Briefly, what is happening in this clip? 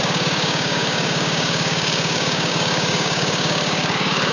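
Riding lawn mower engine idling steadily with its hood open, just got running again after months of not working.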